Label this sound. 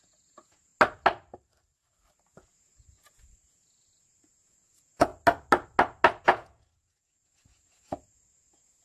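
wood striking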